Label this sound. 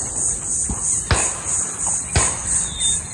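insects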